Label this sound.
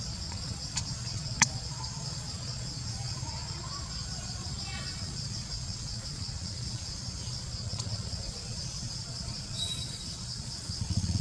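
insects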